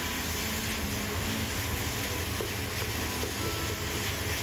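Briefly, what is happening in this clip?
Minced meat sizzling as it is stir-fried with chopped tomato and onion in a hot wok, a wooden spatula scraping and turning it. A steady low hum runs under the frying.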